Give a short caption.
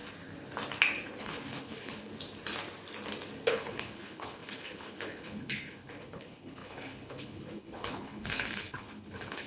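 Curd rice fritters deep-frying in hot oil in a steel pan: a steady crackling sizzle, with short clicks and clinks of a steel ladle against the pan as the fritters are lifted out.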